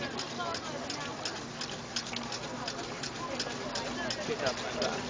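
Water and ore slurry poured from a plastic bucket into a diaphragm jig's tank, a steady wash of sound under background chatter, with a run of sharp ticks about three a second.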